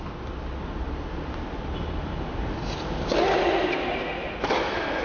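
Tennis racquets striking the ball during a rally: a few sharp pops, the loudest in the second half, over a steady low background rumble.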